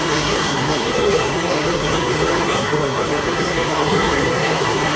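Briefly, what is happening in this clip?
Airbus A320-214's CFM56 jet engines running at steady low taxi power: an even rush of engine noise with several steady tones held over it, neither rising nor falling.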